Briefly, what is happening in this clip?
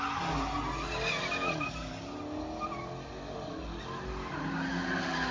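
A car doing donuts: its engine revs up and down again and again while the tyres spin and squeal on the pavement.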